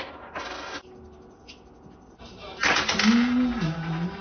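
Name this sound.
coin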